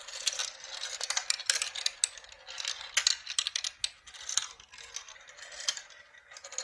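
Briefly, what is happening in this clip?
Several marbles rolling and clattering down a plastic, Lego-sized marble run: a busy stream of small clicks and rattles as they drop through the funnels and chutes. The run is now working and all the marbles finish their course.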